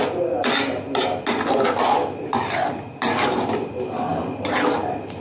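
Metal spatula scraping and stirring thick grated-carrot halwa around a metal kadai, repeated strokes a little over one a second, getting fainter near the end. The halwa is being dried off on the heat after the sugar has gone in.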